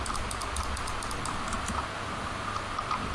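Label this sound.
computer mouse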